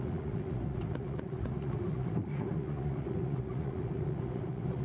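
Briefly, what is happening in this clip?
Airbus A330-300's Rolls-Royce Trent 700 engines at taxi idle, heard inside the cabin as a steady drone with a constant hum and a few faint ticks.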